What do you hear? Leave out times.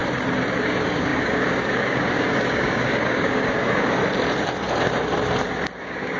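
New Holland 7630 tractor's diesel engine running steadily under load while its articulated-arm mower cuts grass and brush on a roadside bank, a dense mowing noise over the engine hum.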